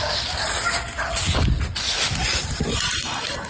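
A dog's vocal sounds close to the microphone, with scuffling and a few thumps in dry leaves on the ground.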